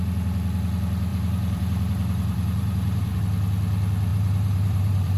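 Dodge Challenger R/T's 5.7-litre Hemi V8 idling steadily, running on its newly installed starter's start.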